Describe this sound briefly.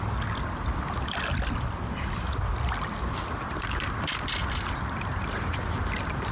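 Large blue catfish thrashing in shallow water as it is grabbed by hand, giving a few short, separate splashes over a steady low hum.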